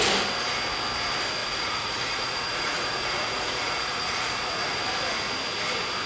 Aly., Ln., Zhongzheng Rd., Xinzhuang Dist. - Sound from Factory
Sound from Factory
Zoom H4n +Rode NT4
New Taipei City, Taiwan, 9 January 2012